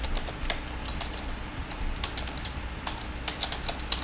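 Typing on a computer keyboard: faint, irregular keystrokes that come quicker near the end.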